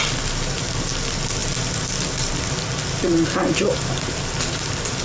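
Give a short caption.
Meat sizzling on a tabletop yakiniku grill plate: a steady frying hiss, with scattered sharp clicks over it.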